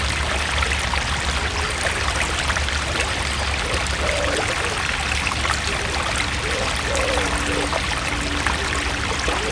провулок Академіка Янгеля, Вінниця, Вінницька область, Україна - Alley12,7sound8thesoundoftheriver
Ukraine / Vinnytsia / project Alley 12,7 / sound #8 / the sound of the river